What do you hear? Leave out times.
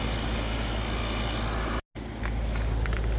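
Inficon Vortex Dual refrigerant recovery machine running steadily with a whine, pumping refrigerant out of the isolated condenser section, over a heavy low rumble.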